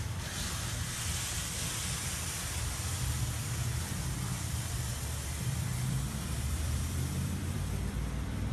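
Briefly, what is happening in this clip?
Ryko SoftGloss MAXX rollover car wash spraying water over a car: a steady hiss with a low rumble underneath.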